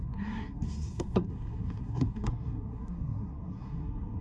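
Steady low rumble of wind and sea on the microphone, with a few sharp clicks and taps about a second and two seconds in.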